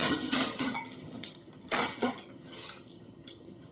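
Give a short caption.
Plates, bowls and cutlery clinking and knocking on the dining table as food is handled: a handful of sharp clatters.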